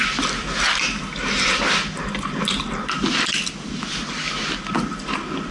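Close-up chewing and mouth sounds of someone eating a piece of cooked hairtail fish, with a handful of short, sharp clicks scattered through it, the loudest about a second in and again halfway through.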